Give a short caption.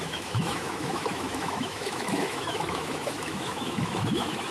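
Small waves lapping and splashing against a rocky shore, with a few sharp knocks and clicks.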